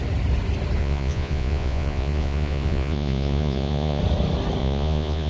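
Steady low rumble of outdoor city ambience, with wind buffeting the microphone.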